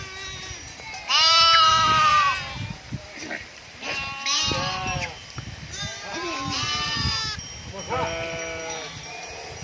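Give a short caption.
A flock of sheep and goats bleating.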